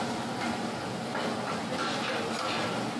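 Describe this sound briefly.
Metal spatula and bench scraper scraping and clacking against a hot steel teppanyaki griddle, in quick repeated strokes, over food sizzling on the plate.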